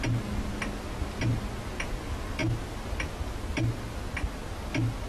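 Clock ticking steadily, a little under two ticks a second, each tick with a soft low knock beneath it: a timer sound counting off thinking time while the missing item is guessed.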